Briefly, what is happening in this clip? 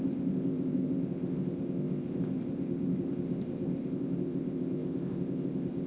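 Steady cabin noise inside a Boeing 737-800 climbing after takeoff, heard from a window seat beside the wing: the deep, even sound of its CFM56-7B turbofans at climb thrust mixed with airflow over the fuselage.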